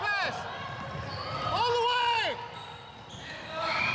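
A basketball being dribbled on a hardwood gym floor, with sneakers squeaking in a few quick chirps near the start and one longer squeal about halfway through.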